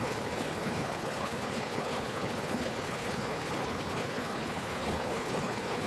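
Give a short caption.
Steady rush of a fast, shallow mountain stream running over rocks and small rapids.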